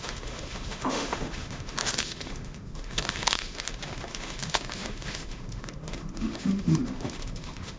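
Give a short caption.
Plastic zip-top bags of costume jewelry crinkling and rustling as they are picked up and moved about on a table, in irregular bursts throughout.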